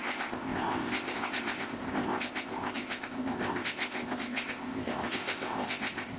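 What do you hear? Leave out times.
Tejas Rajdhani Express LHB passenger coaches passing at speed, their wheels clattering over the rail joints in a steady, rapid clickety-clack.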